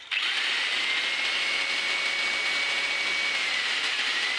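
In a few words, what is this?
angle grinder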